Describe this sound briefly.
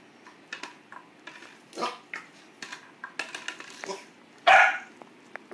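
Boxer puppy barking at a plastic bottle: several short, loud barks.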